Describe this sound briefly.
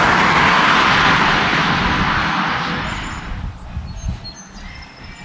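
A road vehicle passing.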